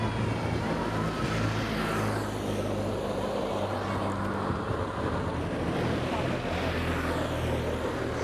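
Police escort motorcycles running as they pass along the street, in a steady loud street din with voices from the roadside crowd. Near the end it cuts suddenly to a girl speaking close by.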